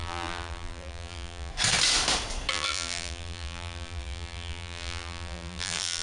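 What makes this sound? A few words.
airsoft rifle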